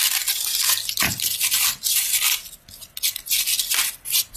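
Paper rustling and scraping as hands press a glued paper circle onto the back of a paper flower, with a sharper knock about a second in and another near the end.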